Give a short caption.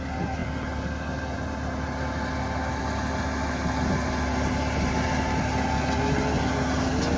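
Combine harvester running steadily as it cuts ripe wheat, its engine and threshing machinery giving an even drone with a constant hum that grows gradually louder.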